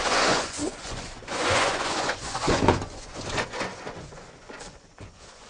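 Cardboard boxes and wooden beehive parts being handled and slid around: scraping and rustling in a few spells, with a heavy knock about three seconds in.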